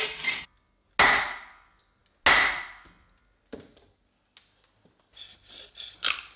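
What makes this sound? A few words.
hand saw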